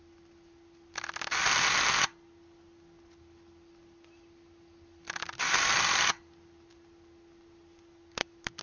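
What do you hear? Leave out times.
Friden STW10 electromechanical calculator: a few sharp key clicks.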